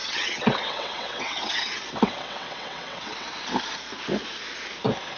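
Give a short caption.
Dyson Supersonic hair dryer blowing through hair wound on a round brush.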